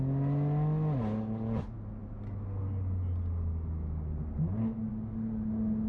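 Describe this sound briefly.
BMW M4 F82's twin-turbo straight-six through a straight-piped AWE Track exhaust, heard from inside the cabin, pulling hard up through the gears. The pitch climbs and drops suddenly at each shift, with stretches of steadier cruising in between and sharp cracks at several shifts and lifts.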